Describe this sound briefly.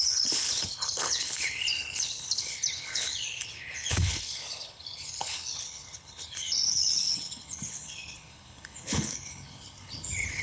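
Wild birds singing and chirping in woodland.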